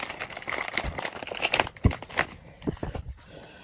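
Plastic anti-static bag crinkling and crackling as it is torn and pulled open, in an irregular run of rustles that dies down over the last second.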